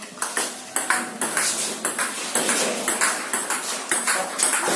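Table tennis ball striking rubber paddles and the table, a series of sharp, irregular clicks.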